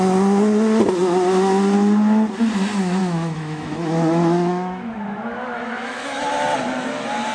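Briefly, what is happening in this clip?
Skoda Fabia S2000 rally cars' naturally aspirated 2.0-litre four-cylinder engines driven flat out on tarmac stages, revs climbing and dropping through quick gear changes and lifts into corners, with some tyre squeal. Several passes are cut together, so the sound jumps abruptly a few times.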